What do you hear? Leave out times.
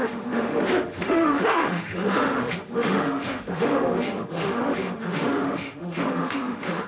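A litter of Jagdterrier puppies growling and whining at one another as they play-fight, a continuous jumble of small voices with scuffling.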